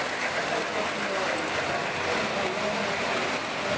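Toy electric trains running on metal track: a steady mechanical whir and rattle, under the chatter of people talking in the room.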